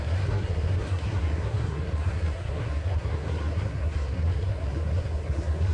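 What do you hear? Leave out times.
Freight train cars rolling past: a steady low rumble of steel wheels on the rails.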